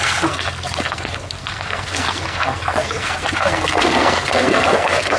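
Shallow river water splashing and sloshing around legs wading through it, with many small irregular splashes and drips over a steady low hum.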